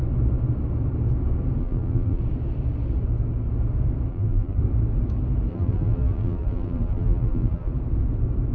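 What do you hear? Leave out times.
Car driving at motorway speed: a steady, deep rumble of tyre and road noise with the engine underneath, and a few faint clicks.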